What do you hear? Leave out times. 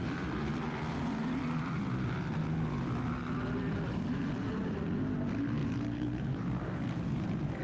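Motocross motorcycle engines revving hard, their pitch climbing and dropping over and over with throttle and gear changes.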